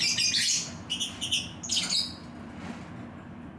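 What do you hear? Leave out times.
Oriental magpie-robin (kacer) singing: quick runs of short, high, varied chirps and whistles in two spells.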